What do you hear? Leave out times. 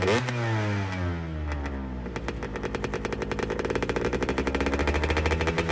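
Yamaha F1ZR's two-stroke engine breathing through an EL9 Racing aftermarket exhaust, revved on the stand.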